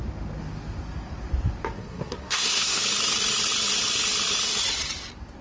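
A few light clicks, then a FISCH 3.6 V cordless screwdriver with a keyless drill chuck fitted runs for about two and a half seconds, a steady whir that winds down at the end.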